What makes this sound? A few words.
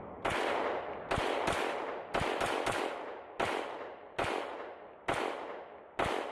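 pistol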